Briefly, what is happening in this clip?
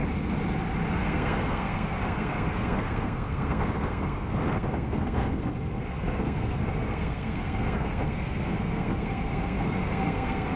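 Road bike riding along: steady wind rush on the action-camera microphone over the rumble of tyres on the road, with a faint steady whine running through it.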